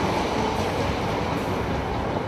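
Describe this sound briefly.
Empty container flat wagons of a freight train rolling past, their wheels rumbling on the track with some faint clicks, gradually getting quieter.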